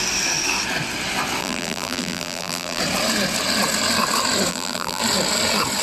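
Tupperware Speedy Chef hand-crank mixer being cranked steadily, its gears whirring and its whisks churning sugar, water and instant coffee as they whip into dalgona foam.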